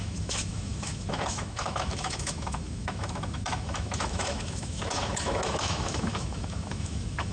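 A string of light, irregular clicks and knocks, loudest a little past the middle, over a low steady hum.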